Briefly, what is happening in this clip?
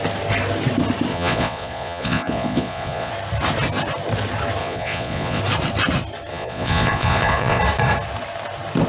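A utensil stirring and scraping chopped vegetables and tomatoes around a frying pan, over a low steady sizzle, with scattered clicks against the pan.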